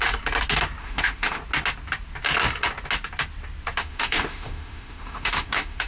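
Irregular plastic clicks and taps from the hard plastic casing of a 1985 Philips D8254 radio cassette player, handled and pressed into place by hand as its back panel and latches are fitted together.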